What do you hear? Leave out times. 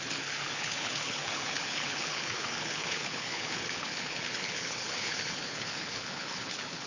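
N scale model coal train, a Kato GE ES44AC locomotive pulling hopper cars, rolling along the track: a steady hiss of small wheels running on rail, with scattered faint clicks.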